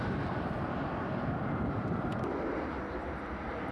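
Jet airliner engines on the runway: a loud, steady rushing noise that eases off a little near the end.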